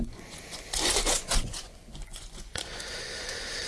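Silver foil wrapper of a baseball card pack being torn open by gloved hands: a sharp snap at the start, crinkling and tearing loudest about a second in, then a softer steady rustle near the end.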